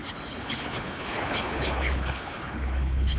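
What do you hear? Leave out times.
Gulls calling in many short, high squawks, some overlapping.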